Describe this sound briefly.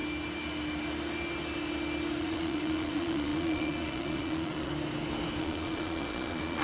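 130-ton plastic injection molding machine running.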